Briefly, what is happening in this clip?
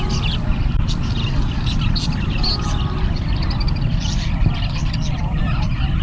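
A crowd of caged budgerigars chirping, many short high chirps overlapping without a break, over a low steady rumble.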